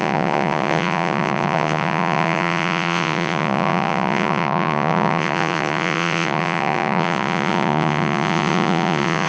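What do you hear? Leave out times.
Arrow Shark RC boat's motor running hard.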